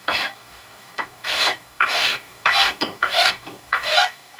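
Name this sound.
scraping blade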